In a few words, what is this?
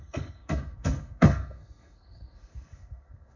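hammer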